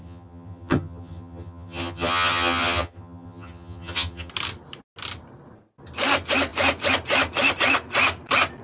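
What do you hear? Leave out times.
Cordless drill-driver driving screws to fasten an electric unicycle's pedal hanger.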